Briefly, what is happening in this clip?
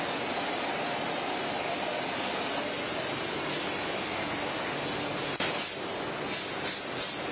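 Veneer splicing machine running.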